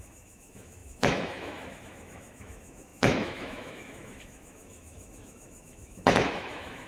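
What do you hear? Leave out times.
Diwali firecrackers going off one at a time: about eight sharp bangs, each trailing off in an echo.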